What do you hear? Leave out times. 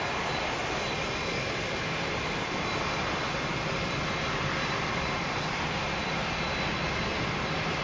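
Jet engines of a Boeing 767-300ER landing and rolling out.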